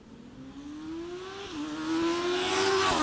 Jacksons Ln, Scarborough, UK - Gold Cup 2020 ...
Gold Cup 2020 ... Classic Superbikes ... Memorial Out ... dpa 4060s to Zoom H5 ...